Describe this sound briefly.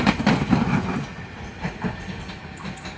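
Tokyu 8500-series electric commuter train passing close by.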